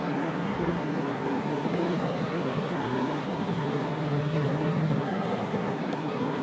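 Metro train, a Mafersa-built stainless-steel car, moving slowly along an underground platform: a steady noise of wheels and running gear with faint steady hum tones from the motors.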